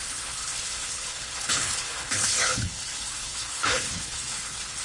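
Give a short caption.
A metal spatula scraping and knocking against a wok as fried rice and lettuce are stir-fried, over a steady sizzle.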